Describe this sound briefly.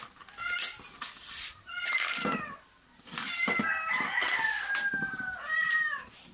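Irregular clicks and clatter of metal parts from a disassembled electric planer being handled and set down on a worktable.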